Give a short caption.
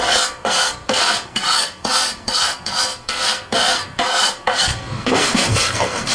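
Small toothbrush-style brass wire brush scrubbing a rusty metal kerosene lantern in quick, rhythmic back-and-forth strokes, flaking off rust that a molasses bath has loosened.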